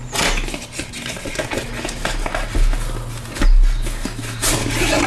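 Cardboard product box being handled and opened, its inner tray sliding out with soft scraping and rustling. Two sharp knocks come about half a second in and near the middle, the second the louder. A steady low hum sits underneath.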